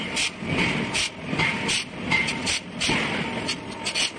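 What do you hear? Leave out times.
Forging-shop din: frequent, irregular sharp metal clanks and knocks over a steady mechanical noise, with brief ringing tones from struck steel.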